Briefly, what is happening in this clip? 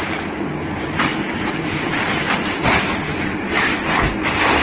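Several short rustles and knocks, about five, as windcheater jackets are handled and moved about, over a steady low background noise.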